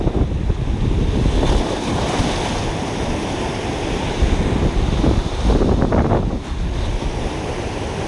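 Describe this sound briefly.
High, fast river water rushing and churning through an open dam's outflow: a loud, steady rush.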